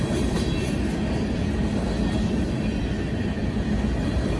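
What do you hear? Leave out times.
Freight cars of a long mixed manifest train rolling past at speed: the steady rumble and clatter of steel wheels on the rails.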